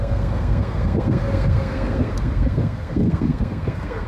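Wind buffeting the phone's microphone in irregular gusts, over a low steady rumble of road vehicles.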